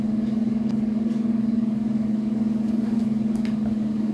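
A steady low hum at one pitch, like a small motor or appliance running, with a few faint clicks near the end.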